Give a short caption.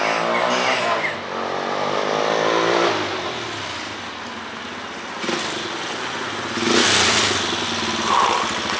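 Sport motorcycle engine revving up and down as it rides up and comes to a stop, in two spells of rising and falling pitch.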